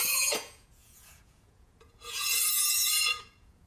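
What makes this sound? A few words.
butter knife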